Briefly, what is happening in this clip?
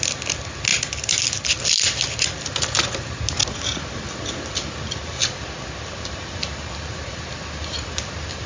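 Dry, papery garlic skins crackling and tearing as cloves are peeled with a small knife.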